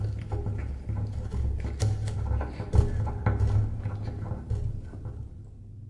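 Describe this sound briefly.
Double bass played with extended technique in free improvisation.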